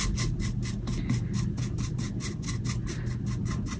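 Paintbrush bristles stroking paint onto a wooden pumpkin cutout: a faint, even run of short scratchy strokes, several a second.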